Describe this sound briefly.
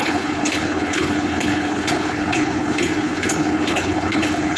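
Level-crossing bell ticking rapidly and evenly over the steady hum of the Fs64 barrier mechanisms as the booms lift after a train has passed.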